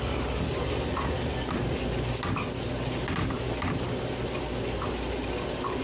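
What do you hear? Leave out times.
A spatula pressing, smearing and scraping soft homemade butter on a wooden cutting board, working out the leftover buttermilk. Scattered wet squishes, taps and scrapes over a steady low hum.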